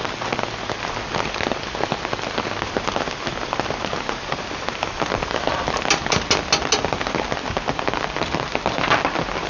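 Rain falling and dripping onto hard surfaces, a dense, irregular run of drop sounds over a steady hiss. A quick run of sharper taps comes about six seconds in.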